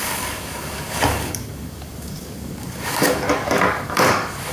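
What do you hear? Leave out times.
Hands plugging cables and connectors back into a Jetson Nano developer board on a wooden table: faint, irregular clicks and small knocks, with brief light rustling between them.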